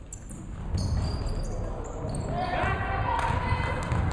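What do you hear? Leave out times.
Basketball game sounds in a gym: the ball bouncing on the hardwood floor, short high sneaker squeaks, and players and spectators calling out, echoing in the hall.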